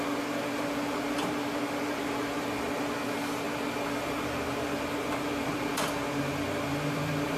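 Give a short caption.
Steady electrical hum of idle welding-shop equipment, with no arc struck.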